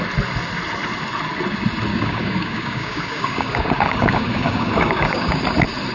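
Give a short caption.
Scuba diver breathing through a regulator underwater.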